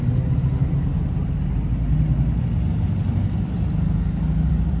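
A vehicle engine running, a steady low rumble.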